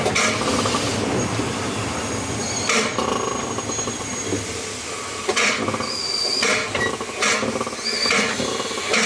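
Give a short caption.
Narrow-gauge steam train running: a steady rumble and rattle of the running gear, with sharp clicks over the rail and a few brief high wheel squeals.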